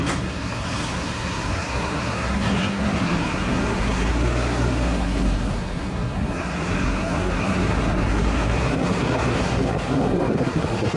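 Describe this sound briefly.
Engine and road noise of a moving vehicle heard from inside it.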